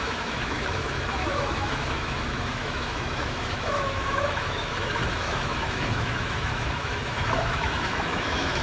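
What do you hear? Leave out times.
Steady background noise with no clear source.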